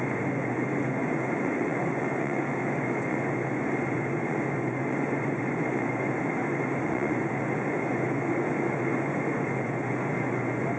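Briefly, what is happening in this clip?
Cabin noise of a KLM Boeing 777-200 taxiing, heard from a window seat beside its GE90 engine: an even rushing with a steady high whine.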